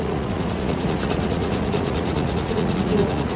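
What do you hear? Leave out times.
Colored pencil shading on sketchbook paper.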